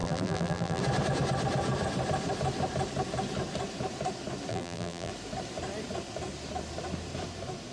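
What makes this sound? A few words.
engine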